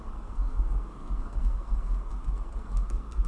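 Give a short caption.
Typing on a computer keyboard: a run of irregular keystroke clicks as a long password is keyed in.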